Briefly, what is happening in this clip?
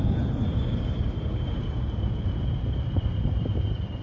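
English Electric diesel locomotive pulling away with its turbocharger whistling, a steady high whistle that slides slowly lower in pitch over a low engine rumble, fading as the train draws off.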